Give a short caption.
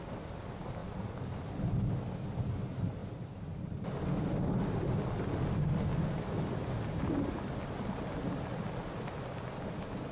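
Thunder rumbling over steady rain in a thunderstorm.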